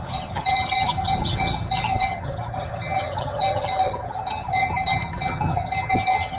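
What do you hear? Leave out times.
Bells on grazing sheep clinking faintly and irregularly, over a low rumble.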